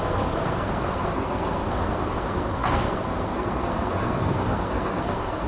Stalos, Crete, morning bell
morning church bell